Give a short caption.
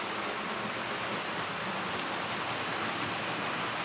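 00 gauge model trains running on the layout track.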